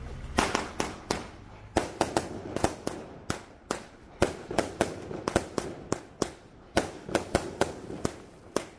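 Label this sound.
fireworks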